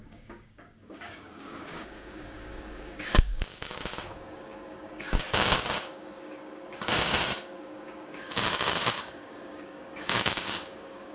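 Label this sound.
spray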